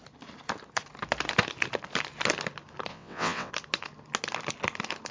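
Packaging being crinkled by hand: a rapid, irregular run of crackles that starts just before half a second in and dies away near the end.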